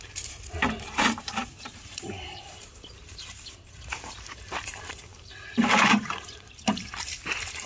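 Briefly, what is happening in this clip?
Stony soil scraped and pushed by hand into a planting hole around a bare-root sapling: scattered scrapes and knocks of earth and small stones.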